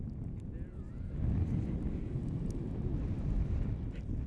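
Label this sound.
wind noise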